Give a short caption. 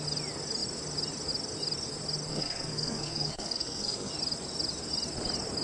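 Steady chorus of insects: a high, rapidly pulsing trill that runs on unbroken.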